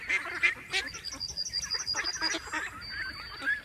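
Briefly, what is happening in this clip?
A flock of ducks calling on the water.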